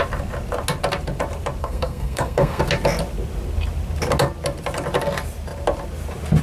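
Irregular light clicks and taps of hard plastic parts being handled and pressed together as a 3D-printed knob is fitted onto a 3D printer's control-knob shaft, over a faint low hum.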